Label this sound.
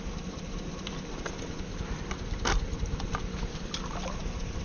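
trap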